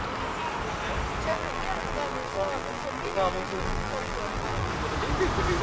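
Town-centre street ambience: a steady low rumble with the indistinct voices of passers-by, which grow more frequent in the second half.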